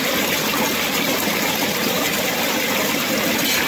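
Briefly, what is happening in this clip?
Steady rush of running water from a stream.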